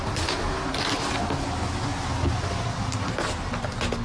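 A paper shipping mailer being handled and pulled open: crinkling and rustling with scattered sharp crackles at irregular intervals.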